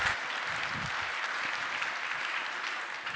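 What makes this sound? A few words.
audience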